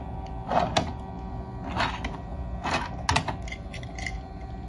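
Light, irregular clicks and taps, about six of them, from die-cast toy cars being handled and set down on a plastic display turntable, over a faint steady hum.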